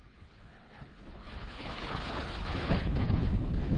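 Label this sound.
wind noise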